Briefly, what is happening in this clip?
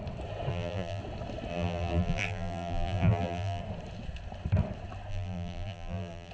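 Water heard underwater through a camera housing.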